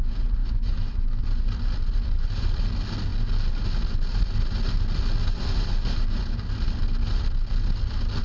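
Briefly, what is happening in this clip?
Wind rushing over a camera mounted on the trunk of a moving car, with a low rumble of road and tyre noise.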